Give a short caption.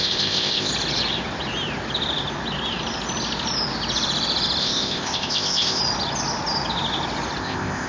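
Birds singing in a dawn chorus, short trilling phrases coming one after another, over a steady background hum.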